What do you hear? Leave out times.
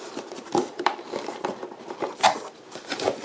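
Cardboard boxes and paper packaging being handled and opened by hand: rustling and crinkling, with scattered light knocks and clicks as lids and boxes are moved.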